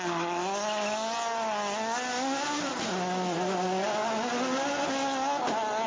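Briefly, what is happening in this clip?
Citroën Saxo rally car's engine at high revs, its pitch rising and dropping with throttle and gear changes as it slides through a corner and pulls away, with tyre squeal.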